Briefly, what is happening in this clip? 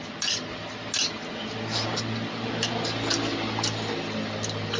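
Metal cutlery clinking and tapping against a plate or bowl in a series of sharp, irregular clicks, as food is served or eaten.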